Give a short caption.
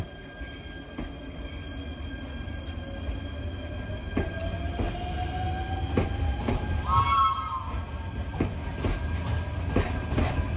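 Electric narrow-gauge panoramic train pulling out of a station: a steady electric whine with a tone that rises in pitch as it speeds up, a low rumble, and wheels clacking over rail joints as the cars pass.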